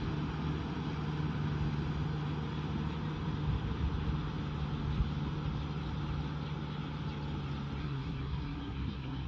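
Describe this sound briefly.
Kubota M6040SU tractor's diesel engine running steadily under load while pulling a rotavator through a flooded rice paddy, the rotor churning water and mud.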